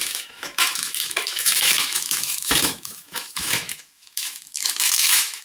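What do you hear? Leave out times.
Clear plastic packaging film crinkling and rustling as it is handled and pulled out of a cardboard box, in irregular bouts with a short lull.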